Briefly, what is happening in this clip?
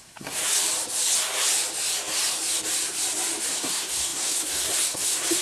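A chalkboard duster rubbed back and forth across a blackboard, wiping off chalk writing in quick, repeated strokes.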